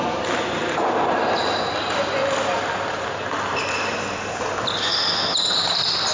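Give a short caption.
Scattered sharp clicks of a table tennis ball bouncing and being struck.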